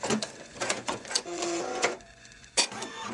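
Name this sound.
embroidery machine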